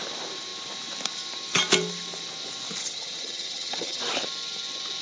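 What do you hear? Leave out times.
A pick digging into the ground.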